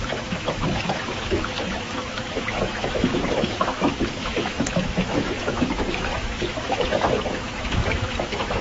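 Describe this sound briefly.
Small ripples lapping and slapping irregularly against a bass boat's hull, with a few isolated sharp ticks.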